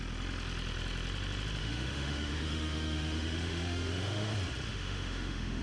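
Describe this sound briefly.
2020 BMW S1000RR inline-four idling through a titanium full-race exhaust with its dB Killer insert fitted.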